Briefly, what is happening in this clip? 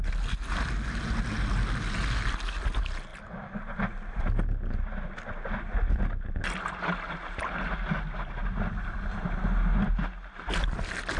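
Wind buffeting the microphone over a steady rush of water along a stand-up paddleboard's hull as it runs downwind through chop.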